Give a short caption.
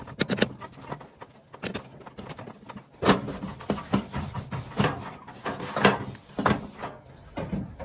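Household cleaning sounds: scrubbing and wiping on a stainless-steel gas stove top, with scattered knocks and clicks.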